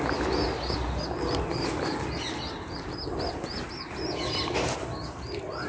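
A small bird chirping faintly and repeatedly, about three short high chirps a second, over a low background hum.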